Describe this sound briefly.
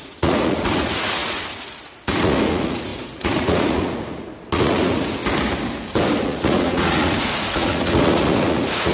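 Fireworks display.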